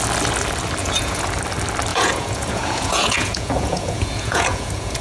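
A spoon stirring coconut milk into a thick prawn curry in a pot, three short scrapes and sloshes against a faint simmering sizzle over a very low flame.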